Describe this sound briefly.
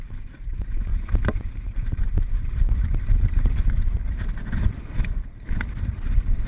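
Mountain bike riding fast down a gravel trail: wind rushing over the microphone, tyre noise on loose ground and the bike rattling, with many sharp knocks over bumps.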